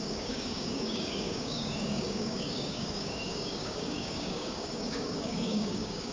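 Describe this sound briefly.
Outdoor woodland ambience: a steady high-pitched insect drone, with scattered short bird chirps over a low background rumble.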